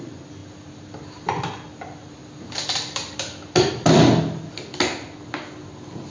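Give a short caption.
A Mignon Phone (Min-U-Phone) portable gramophone being folded up and shut into its case by hand. First a run of small clicks.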